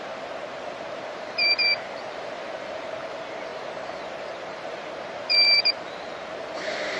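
Quadcopter's on-board buzzer giving a short double beep twice, about four seconds apart, while its motors are stopped, over a steady faint hiss that grows louder near the end.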